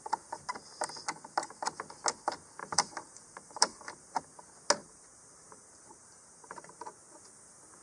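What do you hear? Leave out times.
Hand tools working on an RV roof vent lid: a screwdriver turning a screw into the lid's metal hinge bar, with small clicks and knocks of tools against metal and plastic.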